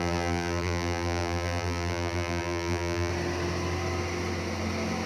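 Large off-road mining dump truck's diesel engine running steadily with a low hum as the loaded truck drives slowly across a dirt site.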